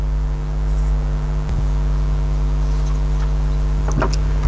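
A steady low hum, with a few light clicks and taps of fingers handling the thermocouple sensor inside a thermos lid, once about two seconds in and twice near the end.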